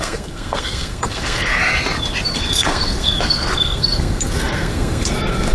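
A bird repeating a short two-note call, a high note then a slightly lower one, over and over from about one and a half seconds in. Scattered knocks and scuffs of footsteps on rocky ground sound under it, the sharpest near the start and near the end.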